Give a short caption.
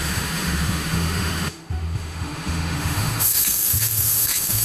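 Stir-frying in a wok: food sizzling loudly in hot oil, with frequent sharp clicks and scrapes of a spatula against the pan.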